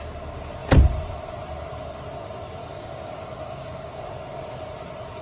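Steady hum inside a parked Toyota Prius's cabin, with one sharp knock about half a second in.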